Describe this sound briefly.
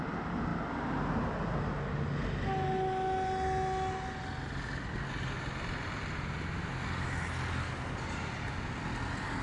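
Road traffic passing on a busy street, cars and motorcycles going by one after another.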